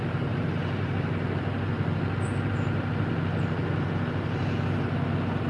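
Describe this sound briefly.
Steady low mechanical hum and rumble of outdoor urban background noise, unchanging throughout.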